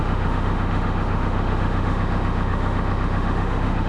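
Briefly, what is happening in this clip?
Massey Ferguson 35 tractor engine running steadily at idle, heard from the driver's seat.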